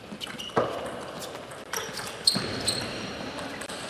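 Table tennis doubles rally: a string of sharp clicks as the ball is struck by the rackets and bounces on the table, the loudest about a second in, with short shoe squeaks on the court floor.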